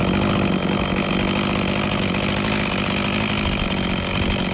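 Echo CS-440 two-stroke chainsaw idling steadily, its carburetor freshly cleaned. The engine note holds even throughout, with no surging or dying.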